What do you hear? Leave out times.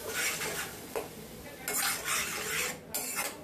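Steel slotted spoon stirring and scraping tomato purée in a stainless steel kadai as it sautés in oil, with a light sizzle underneath.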